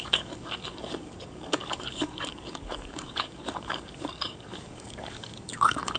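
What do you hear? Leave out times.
Close-miked biting, crunching and chewing of spicy green papaya salad.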